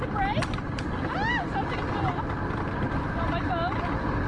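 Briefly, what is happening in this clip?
Alpine coaster sled running along its metal track.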